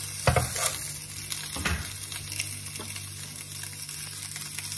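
Seared lamb neck pieces sizzling in a hot nonstick frying pan, still hot just after the gas burner has been turned off. Tongs knock against the pan twice in the first two seconds, over a steady low hum.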